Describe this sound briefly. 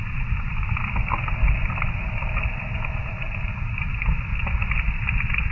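Wood fire burning.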